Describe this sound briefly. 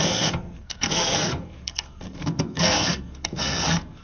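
Round chainsaw file rasping across the steel cutters of a saw chain in repeated, evenly paced strokes. This is hand-sharpening the chain: filing out the gullet and working across the cutter's top plate.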